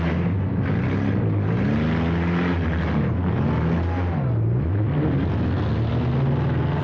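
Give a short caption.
Several four-cylinder demolition derby cars' engines revving up and down over one another, with a few sharp knocks.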